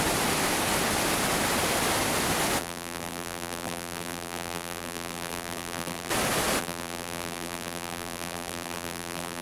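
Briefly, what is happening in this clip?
Låtefoss twin waterfall: the steady rush of heavy falling water and the white-water river below it, an even roar with no breaks.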